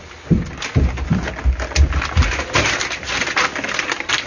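Water sputtering and gurgling out of an old water heater's opened drain valve as the tank is drained of brownish, sediment-laden water, in low uneven pulses with a few clicks as the valve is handled.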